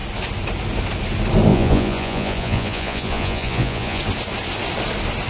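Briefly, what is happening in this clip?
A thunderstorm.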